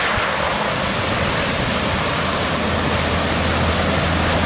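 Pickup truck ploughing through floodwater: a steady rush of splashing water from its bow wave, with a low engine hum coming in about halfway through as it draws near.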